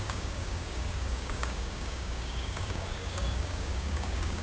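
Computer keyboard keystrokes, a few light, spaced-out clicks, over a steady low hum.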